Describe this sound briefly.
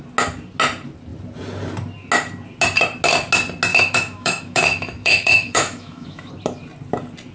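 Metal spoon striking and scraping against the inside of a glass mixing bowl as cake batter is scraped out.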